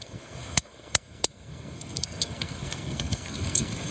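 A pointed iron tool striking and prying at hard shellfish shells stuck to a rock: three sharp clicks about a second in, then a few lighter ticks, over a steady rush of outdoor noise.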